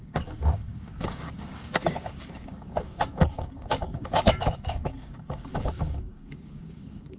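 Irregular clicking and knocking of an insertion tool's nozzle being pushed along an aluminium side rail, pressing a rubber infill strip into the channel. The clatter stops about five and a half seconds in.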